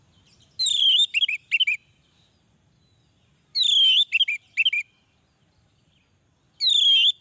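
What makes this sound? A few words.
thrush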